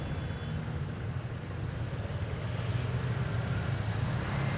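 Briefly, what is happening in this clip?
Traffic noise in slow, congested traffic of scooters and cars, over a steady low engine hum from the motorbikes close around. A few faint clicks sound early on.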